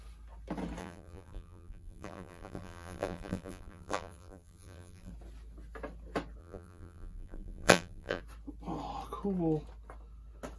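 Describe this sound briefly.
Hard plastic clicks and knocks as a vintage Kenner Slave-1 toy ship is handled and turned over, with scattered sharp snaps.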